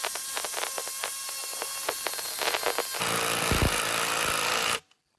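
Cordless impact driver converted to a 3/8-inch impact wrench, hammering rapidly as it drives a long 8x200 mm screw into wood. Its note changes and grows louder about two and a half seconds in, and it cuts off abruptly about a second before the end.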